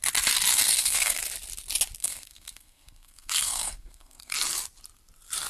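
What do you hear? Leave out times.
Close-up eating sounds: a long crunchy bite.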